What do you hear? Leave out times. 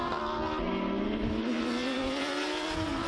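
Racing sport motorcycle engines revving high, climbing in pitch through each gear with a sudden drop at every shift, again and again.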